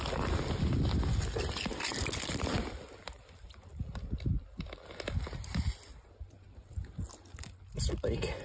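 Water sloshing and splashing in an ice-fishing hole as a big trout is landed through it. There is a louder burst about two seconds in, then quieter scattered handling knocks.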